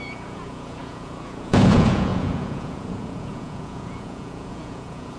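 One sharp firework bang from a Japanese aerial firework shell about one and a half seconds in, its echo dying away over about a second.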